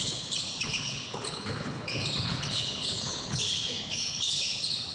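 Basketball game play on a hardwood court: many sneakers squeaking in short, high-pitched chirps, over repeated thuds of the ball bouncing.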